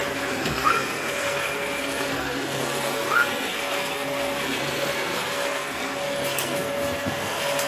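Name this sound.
parrot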